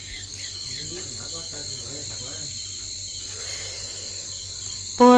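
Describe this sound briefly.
Steady, high-pitched chorus of insects running on without a break.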